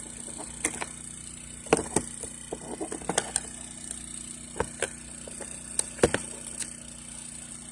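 Scattered sharp plastic clicks and taps as a generator's replacement control panel is handled and pressed into place and its wiring plug pushed home, over a steady faint hum.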